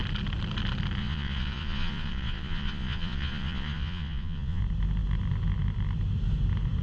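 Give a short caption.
Microlight aircraft's engine and propeller droning steadily with rushing airflow, heard from inside the cockpit.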